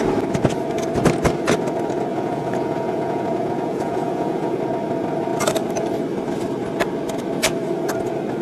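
Pliers clicking and ticking against the metal of a CAV DPA fuel injection pump's jammed transfer pump liner: a few sharp clicks, loudest about one and a half seconds in and near the end, over a faint steady hum.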